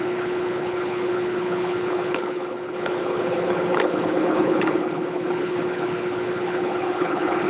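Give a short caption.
Metal lathe running with a steady hum while a round carbide insert on a boring-head radius cutter turns a hemispherical end on a metal shaft.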